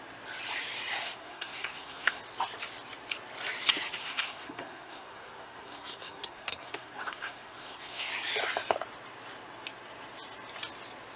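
Paper pages of a magazine being turned and smoothed flat by hand: three rustling sweeps, about a half, three and a half and eight and a half seconds in, with small paper ticks between.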